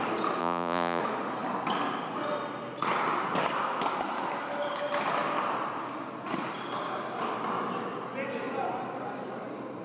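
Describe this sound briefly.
Racquetball rally.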